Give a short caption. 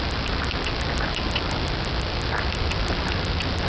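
A cheap action camera's own recording noise.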